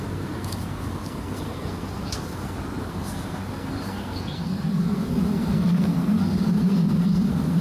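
Outdoor park ambience with small birds chirping faintly now and then. From about five seconds in, a low rumble of a passing vehicle grows louder and becomes the loudest sound.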